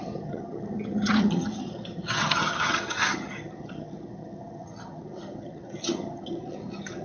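A ripe banana being peeled by hand: the stem end cracking open, then the peel tearing away in strips, with a few short clicks near the end.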